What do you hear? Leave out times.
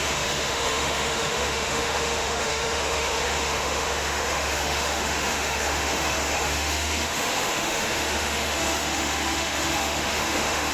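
Farm tractor engine running steadily under load while towing a heavily loaded log trailer. Its low, even note drops out briefly and comes back a few times.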